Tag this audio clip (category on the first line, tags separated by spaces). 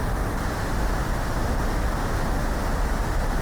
Soundscapes > Nature
artistic-intervention sound-installation modified-soundscape data-to-sound phenological-recording soundscape alice-holt-forest natural-soundscape nature field-recording Dendrophone weather-data raspberry-pi